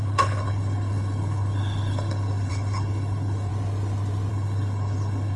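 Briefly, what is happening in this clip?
A wire spider strainer and a silicone spoon working against a pot of hot oil while fried onions are lifted out and pressed to drain.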